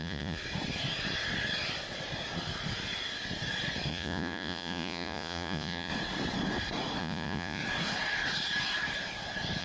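Mitsubishi F-2B fighter's single F110 turbofan running at low taxi power: a steady high-pitched whine of several held tones over a low rumble. Wind buffets the microphone underneath.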